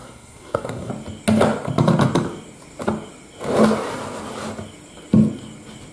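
Hands handling a small 12-0-12 volt step-down transformer, its wires and a plug being pushed into a wall socket: several clicks and knocks with short bits of rustling, the sharpest knock about five seconds in.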